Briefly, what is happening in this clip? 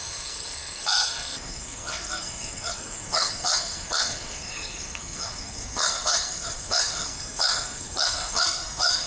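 Long-billed crow (Corvus validus) calling: short, harsh calls at irregular intervals, given singly or in quick runs of two to five, over a steady high-pitched hiss.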